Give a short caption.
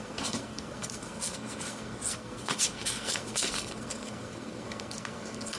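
Pokémon Evolutions booster pack wrapper and trading cards handled and the pack opened by hand.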